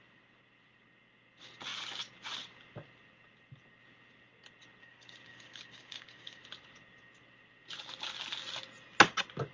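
A white mailer bag being opened with scissors: two short tearing rips about one and a half seconds in, faint snipping ticks in the middle, then a longer rustle of the bag being pulled apart and two sharp clicks near the end, the first of them the loudest.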